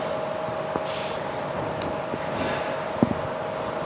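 A spoon pressing and spreading a thick, sticky sweet mixture into a metal tray: soft scraping and squishing with a few light taps, the sharpest about three seconds in. A steady faint hum runs underneath.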